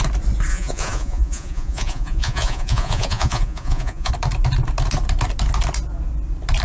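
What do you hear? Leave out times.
Typing on a computer keyboard: a fast, continuous run of key clicks.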